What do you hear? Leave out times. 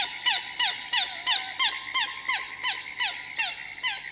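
Field recording of a Florida swamp in the early morning: a steady, high-pitched chorus of frogs and insects.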